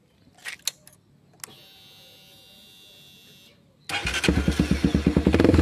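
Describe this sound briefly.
Honda CB300R single-cylinder engine started with its exhaust running straight through a megaphone slip-on whose internal baffle has come out. A few clicks and a faint steady hum as the ignition is switched on.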